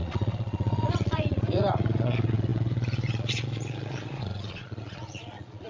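Motorcycle engine running steadily at an even pitch, then cutting out about three-quarters of the way through.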